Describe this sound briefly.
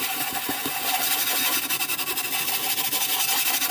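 Steel wool scrubbing the steel cabinet of a Heathkit T-3 signal tracer to take off rust: a dense scratchy scrubbing in two long spells.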